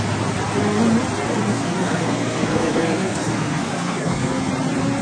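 Steady rain falling on a tent's plastic sheeting, a dense continuous hiss with faint voices underneath.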